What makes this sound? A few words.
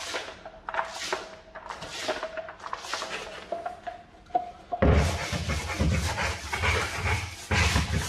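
paint roller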